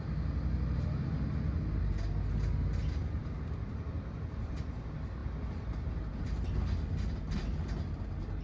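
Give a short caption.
Scania N230UD double-decker bus, with its nine-litre five-cylinder diesel and ZF Ecomat automatic gearbox, heard from inside the passenger saloon while driving.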